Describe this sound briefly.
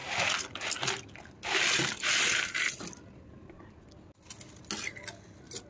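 Dry fusilli pasta poured from a plastic bowl into a steel pot of boiling water.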